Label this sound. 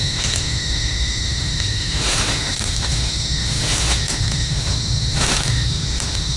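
rustling undergrowth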